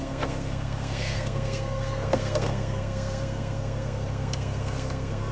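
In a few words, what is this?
excavator engine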